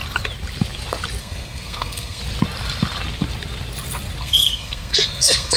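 Gray langurs feeding on dry open ground: scattered light clicks and rustles. Near the end come a brief high squeak and a few short scratchy sounds.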